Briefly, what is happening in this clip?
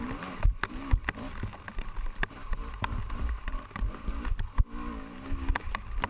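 Off-road dirt bike engine running with the throttle varying as the bike is ridden over a rough, wet woodland trail. Deep wind rumble and frequent knocks from the bumps sound on the on-board microphone.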